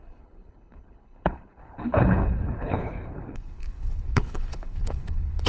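Basketball bouncing on an outdoor asphalt court, with scattered sharp thuds and footsteps at irregular intervals as the player dribbles in to dunk. A steady low rumble of wind on the microphone runs underneath.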